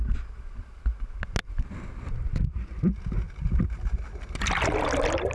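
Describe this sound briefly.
Knocks and handling noise.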